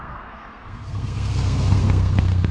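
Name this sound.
motorcycle engine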